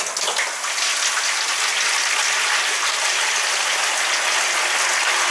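Hot strike water running from a hose into an empty plastic picnic-cooler mash tun and splashing on its floor: a steady pouring rush, with a few light knocks near the start.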